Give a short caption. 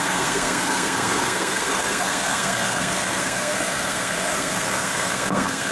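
Bathroom sink tap running, a steady hiss of water into the basin.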